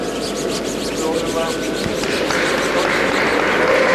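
Curling brooms sweeping the ice in front of a sliding granite curling stone: faint, rapid brushing strokes over a hiss, with a faint shouted call from a player about a second in.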